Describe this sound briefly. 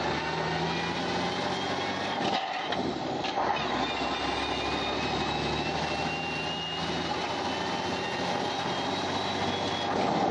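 1993 Mack RD dump truck's 300 Econodyne diesel pulling with half a load of asphalt, heard inside the cab while it accelerates up through its 8-speed Eaton manual gearbox. The engine note rises in each gear and drops away briefly at each of several shifts.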